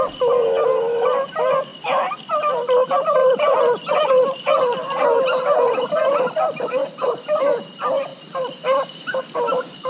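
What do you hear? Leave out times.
Pack of beagle hounds baying, many overlapping calls one after another, as they run a rabbit's track.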